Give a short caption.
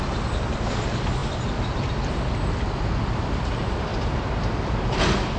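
Steady low rumble of road and wind noise while cycling along a city street, with motor traffic around.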